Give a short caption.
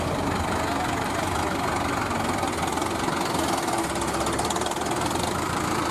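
Diesel farm tractor engines running steadily at low speed.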